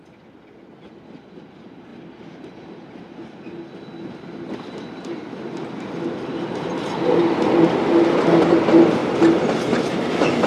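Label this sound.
freight train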